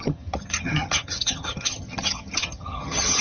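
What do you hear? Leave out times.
Close-miked eating: chewing and sucking braised pork off rib bones.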